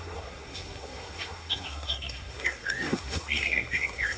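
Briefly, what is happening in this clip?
Wild birds chirping and calling in quick, repeated short notes.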